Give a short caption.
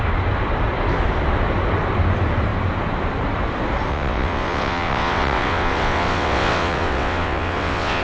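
Steady rumbling roar of a large vehicle.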